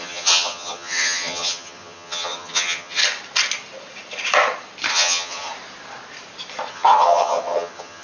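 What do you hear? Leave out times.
Tissue paper rustling and crinkling in short irregular bursts as it is unwrapped by hand.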